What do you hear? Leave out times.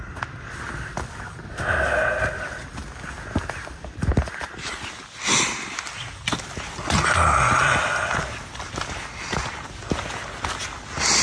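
Footsteps of a hiker walking on a dirt trail covered in fallen leaves, with irregular shuffling and crunching.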